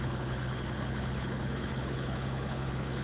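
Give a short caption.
Farm tractor engines running steadily, in several cut-together shots, with the engine note changing abruptly at each cut.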